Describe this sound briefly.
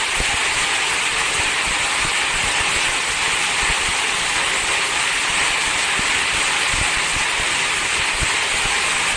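High-speed film slitting-rewinder running, its film unwinding and rewinding with a steady hiss.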